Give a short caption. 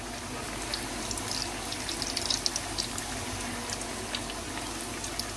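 Potato gola kababs deep-frying in hot oil: a steady sizzle and bubbling with scattered small crackles.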